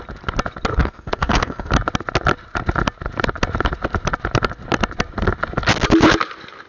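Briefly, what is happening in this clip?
Crackling and scraping from a small camera microphone strapped to a dog's back, rubbing against fur, harness and long grass as the dog runs and rolls.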